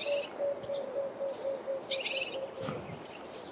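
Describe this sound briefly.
Collared sunbird calling.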